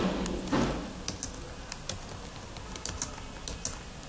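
Typing on a computer keyboard: a few faint, scattered keystrokes, several of them in quick pairs.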